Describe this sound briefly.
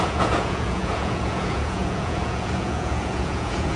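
Cabin running noise of an Osaka Metro 400 series subway car: a steady low rumble of wheels on rail.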